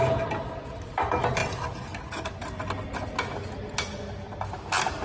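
Socket ratchet wrench clicking as a bolt is run in to fasten a front bumper bracket to the car's cross bar. There is a sharp metal knock about a third of half a second in, scattered clicks, and a faster run of ratchet clicks near the end.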